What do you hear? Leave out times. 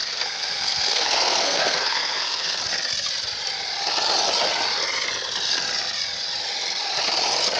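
Toy RC car's small electric motor and plastic wheels running over rough, cracked asphalt with a rattling hiss.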